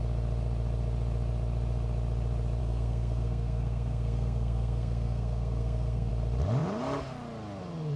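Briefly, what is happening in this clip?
BMW M8 Competition's twin-turbocharged 4.4-litre V8 being revved at a standstill through its quad-tip exhaust.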